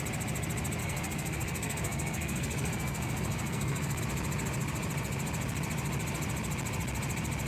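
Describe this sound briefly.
Helicopter engine and rotor noise heard from inside the cabin in flight: a loud, steady drone.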